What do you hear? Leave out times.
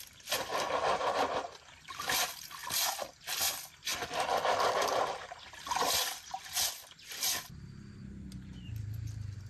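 Water splashing and sloshing in a plastic basin in uneven bursts as a plastic basket of snails is dunked, swished and lifted to rinse them.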